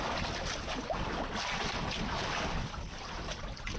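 Wind rumbling on the microphone over sea and boat noise aboard a small wooden outrigger fishing boat, with a few light knocks scattered through.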